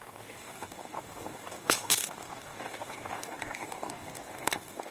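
Thick stew bubbling in a cast iron Dutch oven as it is stirred, with a pair of sharp clinks about one and a half seconds in and another near the end.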